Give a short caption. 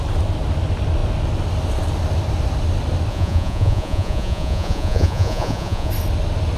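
Steady low machine drone under a constant wash of churning water, from fish-pond paddlewheel aerators running.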